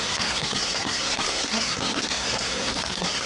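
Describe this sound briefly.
Steady rain falling, an even hiss dotted all through with many sharp drop hits.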